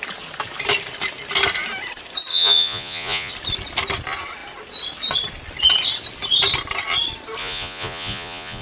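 Miniature model hand pump being worked: irregular light clicks and taps from its lever and joints as a thin stream of water trickles into the pool. A run of short high chirps comes through the middle.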